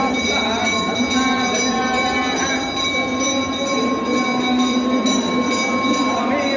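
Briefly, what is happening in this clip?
Temple bells ringing continuously in rapid strokes, with sustained high ringing tones, over men chanting.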